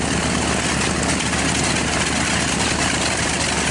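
The radial engines of a B-25 Mitchell bomber running at idle on the ground, shortly after start-up: a loud, steady, rapidly pulsing roar.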